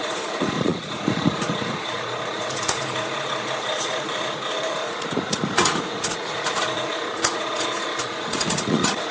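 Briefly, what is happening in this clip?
Steel flat bars of a bolted scissor linkage clinking and knocking as they are shifted and handled on a metal workbench, with many scattered short clicks, over a steady mechanical hum.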